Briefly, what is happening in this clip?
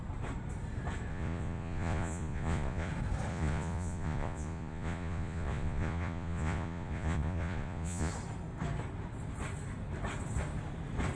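Covered bogie goods wagons of a long Indian Railways freight train rolling past, their wheels knocking over rail joints in a steady, continuous clatter over a heavy rumble.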